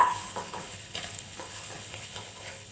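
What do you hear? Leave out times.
Banana-and-semolina fritters frying gently in mustard oil in a kadai, a faint steady sizzle, while they are lifted out with a spatula that knocks sharply against the pan a dozen or so times, a couple of the knocks ringing briefly.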